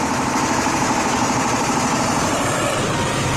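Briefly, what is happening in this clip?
Busy street and market noise.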